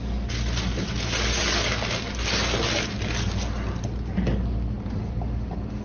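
Paper napkin being rubbed and crumpled in the hands, a crackling rustle for about three seconds that is loudest in the middle, over a steady low room hum.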